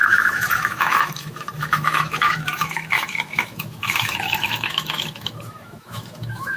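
Blended mint lime juice pouring through a sieve into a glass, a steady stream splashing into the filling glass, loudest as the pour begins and thinning to a trickle near the end.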